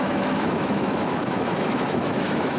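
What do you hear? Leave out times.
Budapest city tram in motion, heard from on board: steady running noise of the wheels on the rails and the car, with faint gliding tones.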